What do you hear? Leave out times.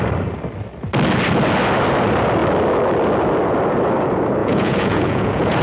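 A battery of field artillery guns firing a barrage: loud blasts one after another.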